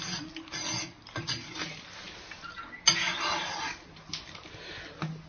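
Metal ladle stirring chicken curry in a metal kadai, clinking and scraping against the pan several times, loudest about two and a half seconds in.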